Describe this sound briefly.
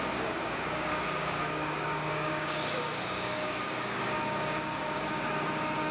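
Subway track-maintenance work car's engine running with a steady hum and whine.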